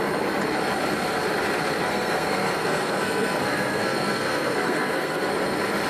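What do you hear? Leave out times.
Bernz-O-Matic JT539T swirl-flame propane torch burning into a small melting furnace, a loud, steady rushing noise with no breaks, while it heats a crucible of silver to melting.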